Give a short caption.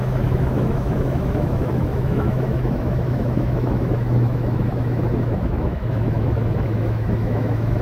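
A vehicle's engine running at a steady speed while under way, a constant hum with rough road and wind noise over it.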